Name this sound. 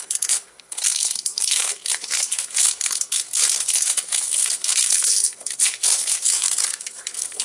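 plastic wrapper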